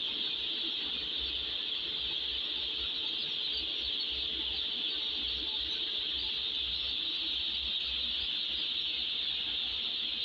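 Dense, unbroken peeping of a shed full of about three thousand day-old broiler chicks in their delivery crates, a high-pitched chorus with a faint steady hum underneath.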